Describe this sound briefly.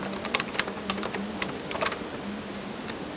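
Computer keyboard being typed on: faint, irregular keystroke clicks in short runs with pauses between them.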